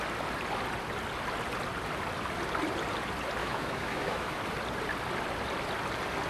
A binaural recording.
Headphones recommended for best listening experience.
A personally "defined" 400 Meter space of the Ilm river revealing its diverse tones, forms and gestures. The night peripheral ambience is relatively calm so there is less masking of the space.
Recording technology: Soundman OKM, Zoom F4.
Landkreis Weimarer Land, Thüringen, Deutschland, 20 April 2021